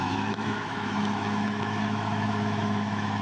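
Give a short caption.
Caterpillar D6R XL bulldozer's diesel engine running hard as the dozer pushes earth, a steady low drone.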